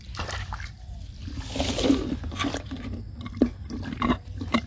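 Muddy water splashing as it is bailed out of a shallow ditch with a plastic basin, the loudest splash about two seconds in. A few short wet slaps and knocks follow as hands work in the mud.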